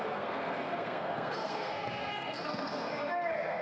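Basketball game in a gym: a ball bouncing on the court amid players' voices, with short squeaks about three and a half seconds in.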